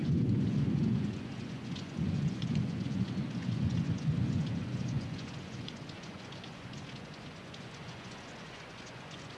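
Rain falling, with scattered drops ticking sharply, and a low rumble that swells over the first half and then fades, in the manner of distant thunder.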